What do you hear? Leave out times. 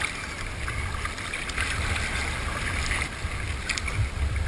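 Kayak paddle strokes in calm water.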